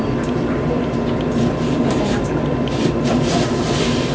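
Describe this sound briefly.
Steady low electrical or mechanical hum with a thin high tone over it, broken by a brief hiss and three short sharp clicks.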